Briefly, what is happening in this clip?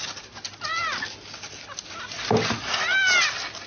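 Kittens mewing: a series of short, high, rising-and-falling mews, a few at a time.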